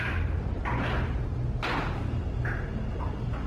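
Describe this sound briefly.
Slow footsteps of spiked shoes on a wet epoxy clear coat.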